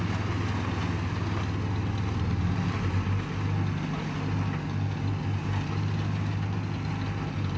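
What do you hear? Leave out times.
Tractor engine running steadily under load, driving a one-row Papec forage chopper as it cuts standing corn and blows the chopped silage into a wagon.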